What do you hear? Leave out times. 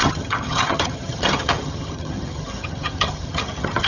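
Scattered light clicks and taps of RCA composite plugs and their cables being handled and pushed into the audio-video jacks on the back of a small flat-screen TV.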